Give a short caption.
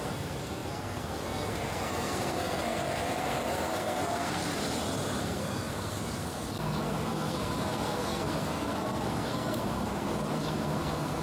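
Outdoor ambience of steady road-traffic rumble.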